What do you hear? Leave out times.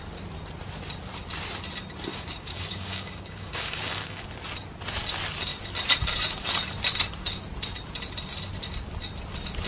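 Steel wire fencing clinking and rattling, with dry leaves rustling, as a hand bends the spikes of a steel garden fence into the bottom of a chain-link fence.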